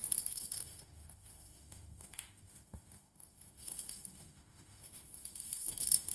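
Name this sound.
cat toy bell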